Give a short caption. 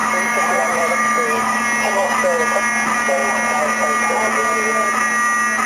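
Building fire alarm sounding continuously with a steady, unbroken buzzing tone, set off by smoke from food burning on a stove.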